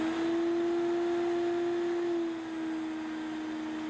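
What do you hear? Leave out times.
A Hoover Turbopower 2 Autosense upright vacuum cleaner's motor switched on, starting with a sudden whine that settles into a steady run.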